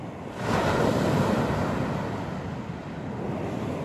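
Sea waves breaking on the beach: a wave crashes about half a second in and its wash slowly fades away over the following seconds.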